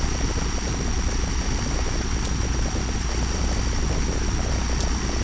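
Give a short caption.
Steady electrical mains hum with tape hiss and a few faint high whines, the bare noise floor of a silent 8mm home-movie transfer; no sound from the filmed scene.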